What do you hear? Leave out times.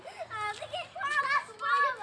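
Young children's high-pitched voices chattering and calling out while they play.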